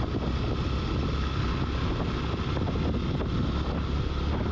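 Motorcycle engine running steadily at about 35 km/h, with wind rushing over the microphone.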